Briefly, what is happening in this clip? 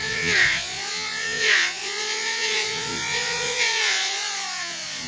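Electric chainsaw cutting through a donkey's hoof horn.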